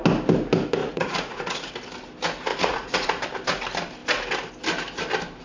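A thin blade repeatedly stabbing and chipping at thick ice built up in the bottom of a GE bottom-freezer. Sharp hard strikes come in quick, irregular flurries. The ice has built up because the freezer's drain line has frozen.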